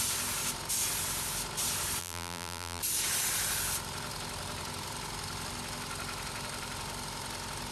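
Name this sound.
air gun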